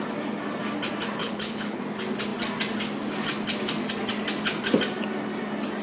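Salt being shaken in: a quick run of light, high ticks and rattles in two spells, about a second and then about three seconds long, over a steady low hum.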